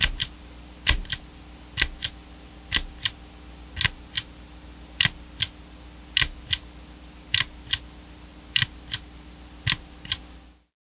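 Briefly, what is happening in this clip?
A Kailh Crackle Ice Box clicky switch with a POM housing, mounted on an FR4 plate, pressed and released one key at a time. Each press gives a sharp click.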